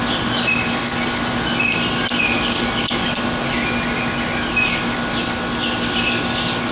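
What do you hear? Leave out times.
Carving knife whittling a small wooden figure by hand, with a few sharp clicks as the blade snaps through the wood.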